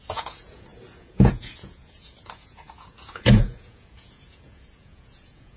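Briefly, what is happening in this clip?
Strips of patterned paper and card rustling and sliding as they are picked up and laid out by hand, in a few short bursts.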